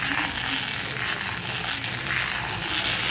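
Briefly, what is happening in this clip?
A bristle brush rubbed over a textured surface, making a continuous scratchy rubbing.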